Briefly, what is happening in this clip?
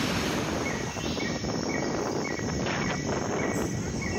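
Wind buffeting a phone microphone.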